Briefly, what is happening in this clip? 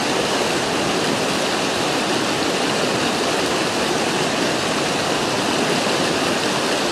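Steady rushing of a fast-flowing river running over rapids.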